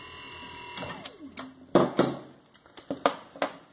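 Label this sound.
inverter compressor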